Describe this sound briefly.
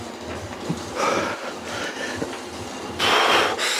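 A man's hard, hissing exhales with effort during a lifting set.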